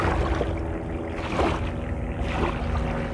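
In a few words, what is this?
waves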